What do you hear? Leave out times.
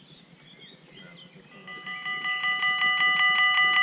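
Dutch level crossing warning bell ringing.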